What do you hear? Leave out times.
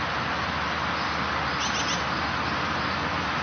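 Mountain outdoor ambience.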